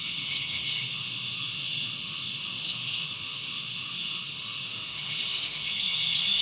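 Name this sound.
insects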